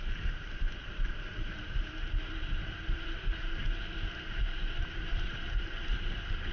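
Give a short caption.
Wind buffeting the microphone and the jolting rumble of a mountain bike riding over rough ground, under a steady high hum.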